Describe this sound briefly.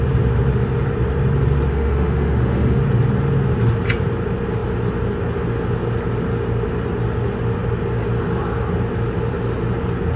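Steady machine hum.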